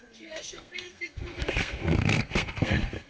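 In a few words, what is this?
handling noise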